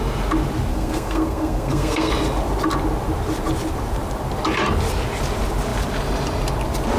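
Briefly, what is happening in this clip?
Scattered light clicks and taps of a screwdriver and small metal parts as a freed-up part is refitted into the controls of an old Vaillant combi boiler.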